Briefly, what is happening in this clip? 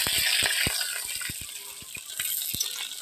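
Pointed gourd pieces sizzling in hot mustard oil in a metal kadai, with a metal spatula clicking and scraping against the pan as they are stirred.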